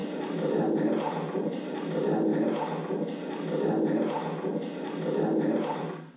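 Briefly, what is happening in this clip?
A low-quality phone recording played back over loudspeakers.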